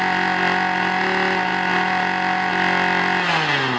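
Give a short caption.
Small two-stroke brush cutter engine running under throttle.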